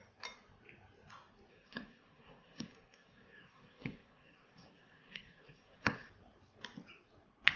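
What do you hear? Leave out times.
Small kitchen knocks and taps as food is prepared.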